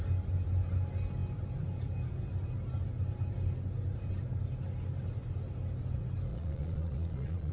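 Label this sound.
background rumble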